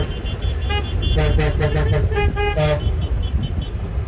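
Tractor horns tooting in a rapid series of short blasts, at least two horns at slightly different pitches, over a steady low engine rumble.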